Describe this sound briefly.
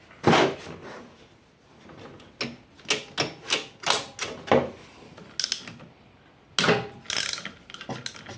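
Hand socket ratchet clicking in short runs on the spring bolts of a Yamaha YBR 125 clutch pressure plate, with a few sharper metallic knocks among the clicks.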